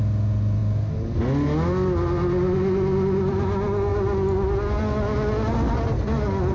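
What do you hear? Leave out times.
A Class 10 desert race car's engine, heard from the car.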